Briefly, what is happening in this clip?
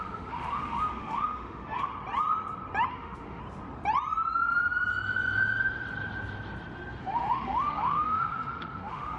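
Ambulance siren passing, alternating between rapid short rising whoops and a long, slowly rising wail.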